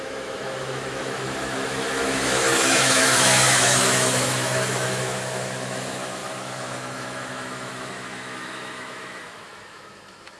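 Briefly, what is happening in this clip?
A motor vehicle passing by.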